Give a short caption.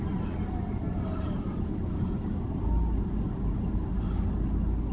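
Steady low rumble of road traffic: cars moving.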